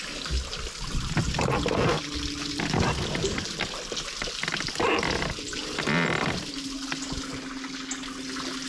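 Water lapping and trickling, broken by scattered sharp clicks and knocks, with a steady low hum in the second half.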